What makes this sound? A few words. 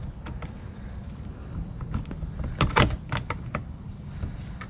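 hand tool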